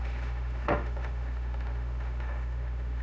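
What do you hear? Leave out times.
Beaten egg sizzling as it is poured into a hot, lightly oiled nonstick frying pan.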